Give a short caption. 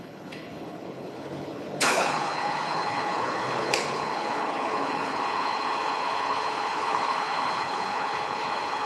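MAS VO 32 radial drilling machine being started: a click from its controls.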